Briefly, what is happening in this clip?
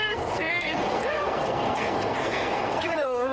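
People's voices calling out in drawn-out, wavering shouts several times, over a steady haze of street noise.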